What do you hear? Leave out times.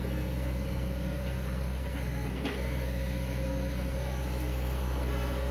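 Hitachi EX200 long-arm excavator's diesel engine running steadily at an even pitch, with a few faint clicks scattered over it.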